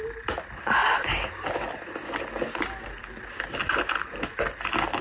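Handling noise from items being unpacked: soft rustling with several sharp clicks and knocks, the loudest about half a second in and near four seconds in.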